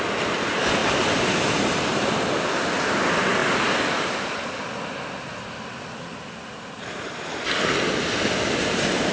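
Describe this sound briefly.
Surf breaking on a sandy beach.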